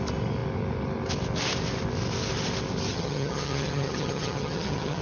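Steady drone of a distant motor over an uneven low rumble, with a short rustle or click about a second in.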